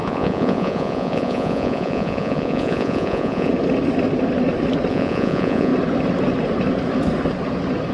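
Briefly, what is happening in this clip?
Ride-on miniature locomotive moving off and running along the track with a loaded car of ballast stone, its motor and drive running steadily with the wheels rumbling on the rails.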